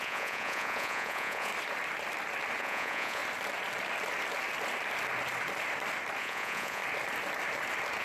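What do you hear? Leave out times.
Audience applauding steadily.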